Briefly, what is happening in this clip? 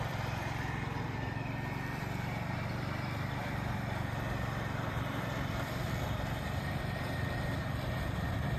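1969 Ford 140 garden tractor's engine running steadily under load while its mower deck blades mulch dry leaves.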